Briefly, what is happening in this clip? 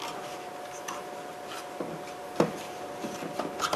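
Plastic clicks and knocks as the wiring connector is plugged into a new master power window switch and the switch plate is handled and pressed into the door armrest.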